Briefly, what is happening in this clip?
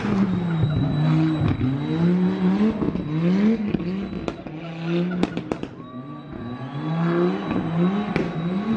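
Rally car engine revving hard on a stage, the revs climbing and dropping again and again through the gears and corners.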